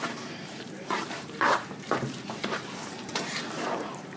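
Spoon stirring a thick, moist cornbread dressing mixed with ground beef in a pot, with irregular short scraping and sloshing strokes.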